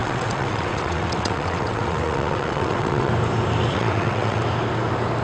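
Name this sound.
engine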